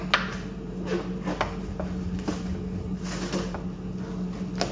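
Scattered light knocks and clinks of a glass mixing bowl of dough being handled on a stone countertop, over a steady low hum.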